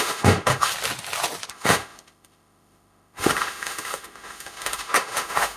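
Rustling and crinkling of a white padded mailer being handled on a table, with a sharp knock about half a second in and another near the end. The sound breaks off into dead silence for about a second in the middle.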